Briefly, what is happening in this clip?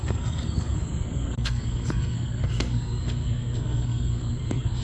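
Tennis ball struck back and forth with racquets in a rally.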